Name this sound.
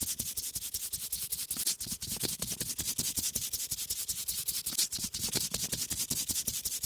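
paintbrush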